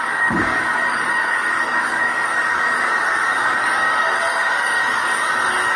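Gauge 1 model train, a Fine Models SBB BDe 4/4 motor coach with its coaches, running on metal track: a steady rolling and motor whir with a high, steady whine. A brief low falling sound comes just before half a second in.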